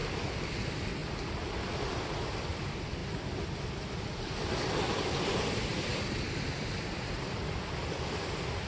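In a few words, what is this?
spillway water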